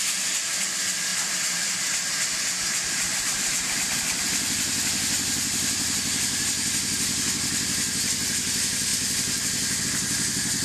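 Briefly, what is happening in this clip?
Band sawmill running steadily, a constant high hiss over a machine drone.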